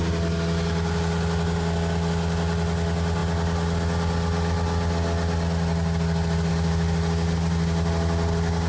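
Cessna 150's four-cylinder piston engine and propeller droning steadily in flight, heard from inside the cabin, its pitch holding constant.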